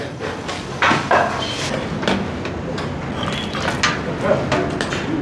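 Scattered knocks and clanks of firefighting equipment being picked up and handled, with faint voices in the background.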